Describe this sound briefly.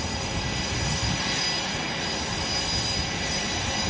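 Fighter jet's engines running as it taxis, a steady jet rumble with a high whine held throughout.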